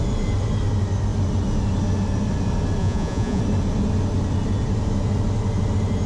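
Cessna Citation M2's twin Williams FJ44 turbofans at low taxi thrust, heard from inside the cockpit: a steady low hum with faint high turbine whines that slowly drift lower. The jet is heavy and taxiing on as little thrust as possible.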